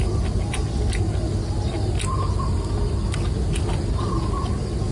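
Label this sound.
spoon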